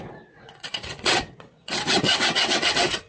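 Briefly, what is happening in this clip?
Hacksaw cutting through a metal tube with quick back-and-forth strokes.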